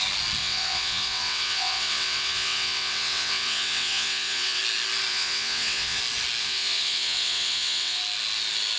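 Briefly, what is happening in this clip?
Electric angle grinder with a wire brush wheel, running steadily while scrubbing old paint off a metal door to clean it for repainting.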